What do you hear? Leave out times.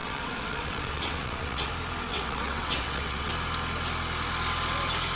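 Small Komatsu D21A crawler bulldozer's diesel engine running steadily as it pushes soil, its hum shifting pitch a few times.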